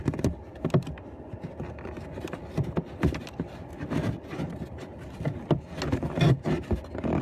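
Irregular plastic clicks, knocks and scrapes as a cabin air filter is worked loose and slid out of its plastic housing behind a car's glove box.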